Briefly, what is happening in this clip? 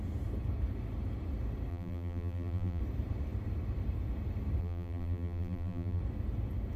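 A DAF CF 480 truck's diesel engine and road noise while driving, a steady low rumble.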